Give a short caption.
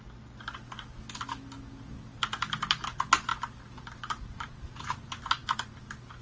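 Typing on a Mad Catz S.T.R.I.K.E. TE mechanical keyboard with Cherry MX Brown switches: quick runs of key clacks broken by short pauses.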